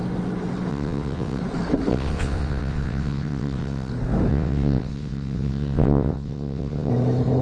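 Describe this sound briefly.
Huck Cycles Stinger 3000 electric moped's motor humming as it cruises at low speed in eco mode, its pitch dipping and rising with speed.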